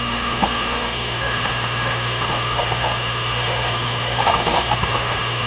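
Bryant heat pump outdoor unit running with a steady mechanical hum, its compressor on. A few light clicks and rattles come about four seconds in.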